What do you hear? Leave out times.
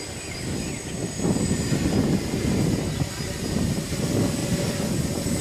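Small quadcopter drone's electric motors and propellers whining steadily in flight.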